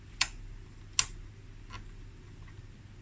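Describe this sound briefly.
Front-panel toggle switches and rotary switch detents of a 1980 Trio CS-1352 oscilloscope being flipped and turned by hand.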